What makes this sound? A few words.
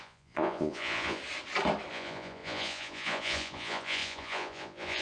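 woodworking hand tool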